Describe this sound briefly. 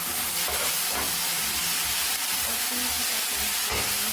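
Sliced celery, onion and chicken sizzling in a nonstick frying pan as a slotted spatula stirs them, with a steady frying hiss and the spatula scraping and knocking against the pan several times.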